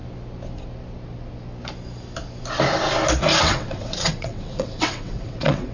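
A paper trimmer's sliding blade drawn down its rail, slicing through cardstock in one rasping stroke of about a second, a little under three seconds in. A few light clicks and taps follow as the cut paper is handled.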